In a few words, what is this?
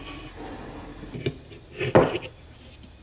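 handling knocks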